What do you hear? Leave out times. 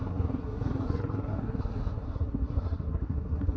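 ATV engine running while riding a trail.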